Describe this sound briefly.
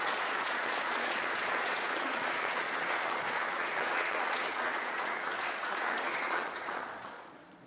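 An audience applauding.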